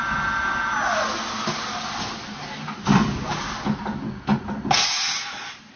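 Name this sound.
machining center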